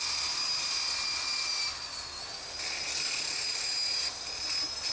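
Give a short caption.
Cordless drill running at high speed with a grinding bit against steel, throwing sparks. It makes a steady high whine that sags in pitch as it is pressed in.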